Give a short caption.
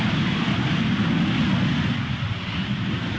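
The Morpheus lander's liquid-oxygen/methane rocket engine firing steadily in a long hot-fire burn.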